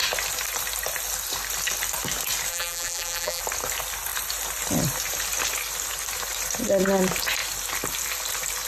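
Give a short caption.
Eggs frying in shallow hot oil in a pan: a steady sizzle full of small crackling pops, with a sharper tick now and then as a fork works at the whites.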